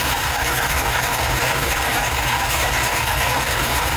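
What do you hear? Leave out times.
Rotax 912 Xtra flat-four aircraft engine running steadily just after its first start, turning the propeller with an even, fast pulse.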